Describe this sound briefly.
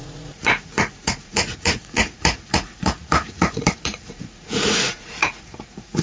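A knife sawing and cutting through the crisp baked walnut and oat topping of a pie in a glass dish.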